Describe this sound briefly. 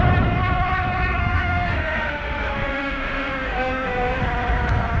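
Electric bike's motor whining steadily, its pitch drifting up and down a little with speed, over a low rumble from the fat tyre on rough ground.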